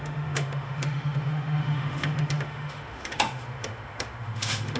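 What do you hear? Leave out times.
A wrench tightening brake-line flare nuts into a master cylinder, giving scattered clicks and knocks as it works and shifts on the fittings.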